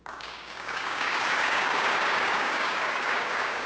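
An audience applauding. The clapping starts suddenly just after the beginning, swells over the first second, then holds steady.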